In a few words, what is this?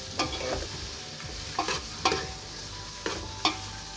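stir-frying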